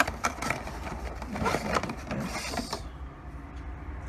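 Handling noise from a small cardboard box being opened and a bundled power cord pulled out: a series of light clicks and knocks, with a brief scratchy rustle about two and a half seconds in. The sound then settles to quieter handling.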